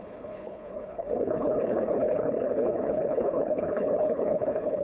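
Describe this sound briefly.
Underwater sound of a scuba diver breathing through a regulator.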